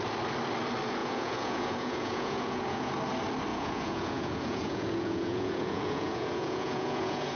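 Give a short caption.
Several race-car engines running together at speed, a loud, steady mass of engine noise with pitch rising and falling slightly as the cars go around the track.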